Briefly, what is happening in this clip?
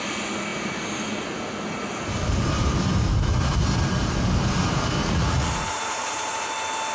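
Jet engines of a C-17 Globemaster, its Pratt & Whitney F117 turbofans, running through a string of short clips that change abruptly.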